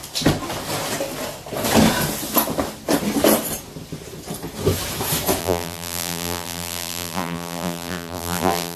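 Large cardboard flat-pack furniture carton being tipped up on end and handled: cardboard scraping and rustling with several thumps, the loudest about one and a half seconds in.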